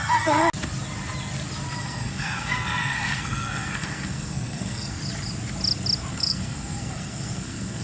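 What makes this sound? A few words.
rooster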